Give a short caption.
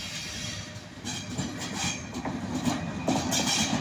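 Passenger train hauled by an EP1M electric locomotive rolling past as it departs.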